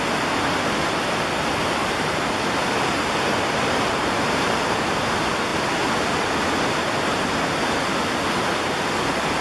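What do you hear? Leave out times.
Ottawa River in spring flood rushing through whitewater rapids: a loud, steady rush of churning water with no breaks.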